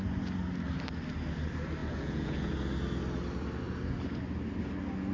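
A steady, low engine hum holding one pitch, over a low outdoor rumble.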